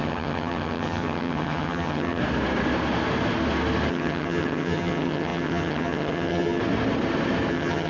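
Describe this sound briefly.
Class 185 diesel multiple unit pulling away along the platform.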